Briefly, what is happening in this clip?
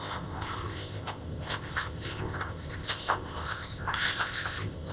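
Pages of a coloring book being turned by hand: a run of soft paper rustles and flaps.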